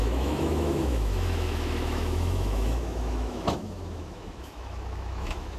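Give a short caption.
Heavy diesel earthmoving machinery at work: a big diesel engine running under load, its revs rising and falling several times.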